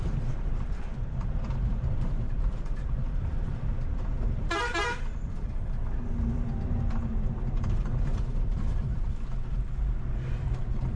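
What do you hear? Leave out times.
Steady low rumble of a moving bus's engine and tyres on the road. A rapidly warbling horn sounds three short times.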